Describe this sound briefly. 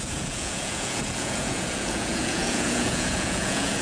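Road roller's engine running steadily while it compacts the road surface.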